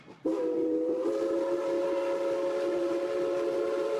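Steam locomotive chuffing briefly, then its whistle blowing a long, steady chord of several notes from about half a second in.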